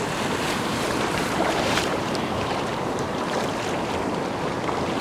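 Shallow surf washing steadily around the legs of someone wading, with a few faint sharp ticks.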